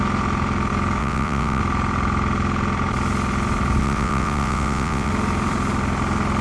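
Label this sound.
motor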